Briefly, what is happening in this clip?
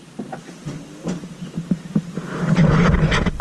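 Camera rustling and a few light clicks.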